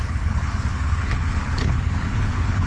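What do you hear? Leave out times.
Scattered clicks and knocks of hands and tools working on RV trim and parts, over a steady low rumble and hiss.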